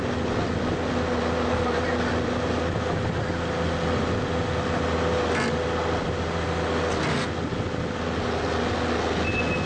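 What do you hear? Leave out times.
Tracked hydraulic excavator's engine running steadily.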